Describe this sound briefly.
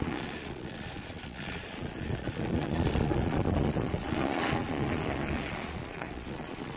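Wind rushing over the microphone of a camera moving down a ski slope, swelling and fading in uneven gusts, with a few sharper hissing surges of snow scraping.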